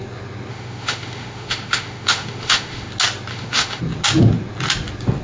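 A Rubik's Cube being twisted by hand: a string of about ten sharp plastic clicks at uneven intervals as its layers snap round, with a dull low rustle of the hands about three-quarters of the way through.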